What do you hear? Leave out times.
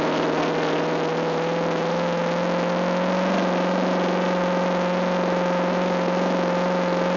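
Monster truck's engine running loudly and steadily under the passengers on board.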